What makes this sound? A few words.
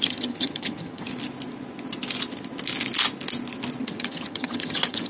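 plastic wrapping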